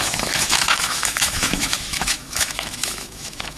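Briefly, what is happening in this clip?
Paper rustling and crinkling as textbook and notebook pages are turned and pressed flat.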